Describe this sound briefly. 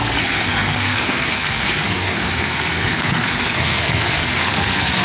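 Water jets of a large tiered fountain splashing down into its basin.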